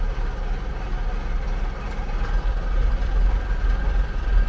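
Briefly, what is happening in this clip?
Diesel multiple unit's engines running as it rolls slowly into the platform, growing steadily louder as it approaches.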